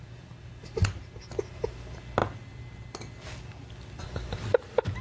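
Two television news anchors laughing, heard as scattered short bursts and clicks over a low steady hum, with a louder voice coming in near the end.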